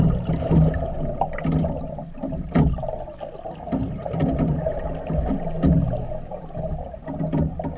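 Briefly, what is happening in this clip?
Underwater pool sound from a scuba diver.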